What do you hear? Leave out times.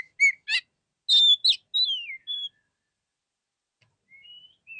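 Oriental magpie-robin singing, in loud bursts of varied quick whistles and slurred notes.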